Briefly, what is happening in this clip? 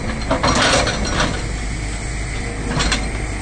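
Tata Hitachi crawler excavator's diesel engine running steadily while the steel bucket digs and scrapes through loose soil, with a handful of short crunches.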